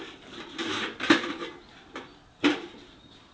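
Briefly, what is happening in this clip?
Scattered light knocks, taps and rustles of someone moving about and handling flower pots.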